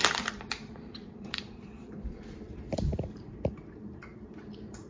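A plastic candy bag crinkles briefly at the start. Then come quiet sounds of children chewing gummy cola candies, with a few soft clicks and knocks.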